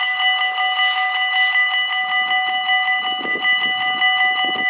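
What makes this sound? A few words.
crossing bell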